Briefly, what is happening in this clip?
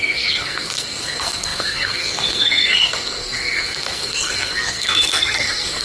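Tropical forest ambience: many faint, short arching chirp calls repeating throughout over a steady high whine.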